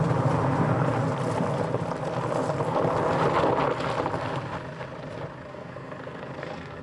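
A car driving up at night: steady engine and tyre noise that fades away near the end.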